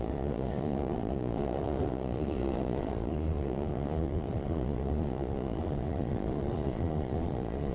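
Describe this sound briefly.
Bombardier R142 subway car running at speed, heard from on board: a steady rumble of wheels on rail.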